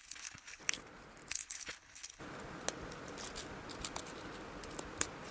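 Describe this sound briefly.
Products and their packaging being handled and sorted: small clicks, taps and crinkles in scattered bursts.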